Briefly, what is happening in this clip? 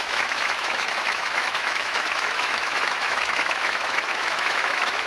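Large audience in an arena applauding steadily, a dense even clatter of many hands clapping.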